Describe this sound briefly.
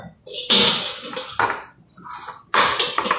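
Chopped green vegetables sizzling in a hot wok while a metal spatula scrapes through them.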